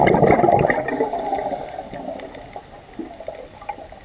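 A scuba diver's exhaled bubbles crackling and gurgling out of the regulator, loudest at the start and dying away over the first two seconds. A faint high hiss follows about a second in.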